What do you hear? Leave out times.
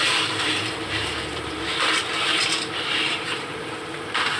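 Water boiling in a pan with a steady hiss while a bundle of dry spaghetti is slid from its cardboard box into it. The dry strands rattle and clatter against the box and the pan.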